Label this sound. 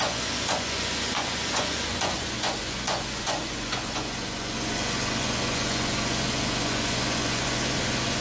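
hammer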